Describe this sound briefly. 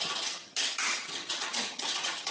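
Drum band performing body percussion without instruments.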